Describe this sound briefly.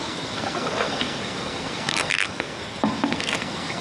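Kayak paddling: a double-bladed paddle dipping into the water with irregular splashes and drips, and a few sharp clicks and knocks scattered through.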